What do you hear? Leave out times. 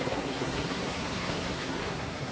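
MH-60 Seahawk helicopter hovering low over the sea.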